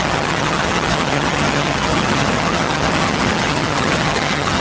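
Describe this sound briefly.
Steady rushing of a waterfall: an even, unbroken hiss of falling water.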